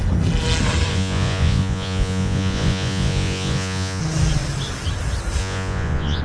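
Goosky S2 RC helicopter's rotors and motors whirring as it comes down and lands, the whir stopping about five seconds in as it spools down. Wind buffets the microphone throughout, and birds chirp near the end.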